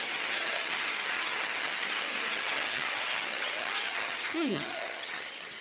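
Audience applauding after a punchline, tapering off near the end, with a man's short "hmm" about four and a half seconds in.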